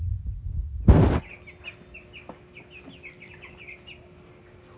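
A loud low rumble, broken by a sharp thump about a second in. After that comes the peeping of young broiler chicks: many short, high, falling chirps, several a second.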